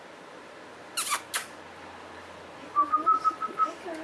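A person calling the puppies: two sharp kissing smacks about a second in, then a short high whistle-like tone near the end with a low cooing voice beneath it.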